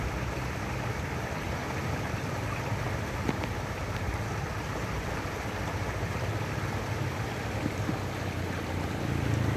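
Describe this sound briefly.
Shallow stream water pouring over a small weir and rushing across rocks, a steady splashing rush, with a low rumble that swells a few times.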